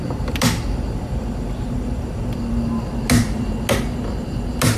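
Four sharp clicks at uneven intervals, two of them close together, over a quiet, steady background.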